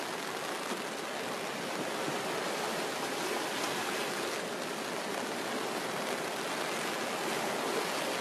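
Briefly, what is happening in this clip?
Rough surf stirred up by an approaching typhoon, breaking and washing up a sandy beach: a steady rush of surf that swells louder with the bigger breakers.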